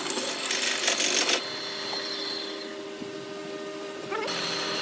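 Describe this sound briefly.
Turning gouge cutting a large laminated wood blank spinning on a wood lathe: a rough, rapid chattering scrape over the lathe's steady running hum.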